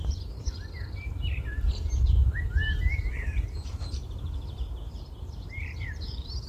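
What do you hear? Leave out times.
Garden birds singing and chirping in many short, quick phrases.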